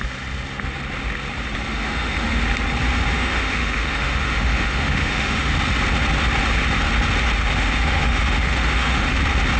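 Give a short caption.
Motorcycle ridden on the open road.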